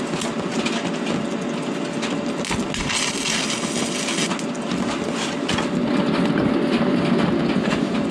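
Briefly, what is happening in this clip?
Stick welding with a thin 1.6 mm rutile electrode: the arc crackling and hissing continuously, with scattered sharper crackles.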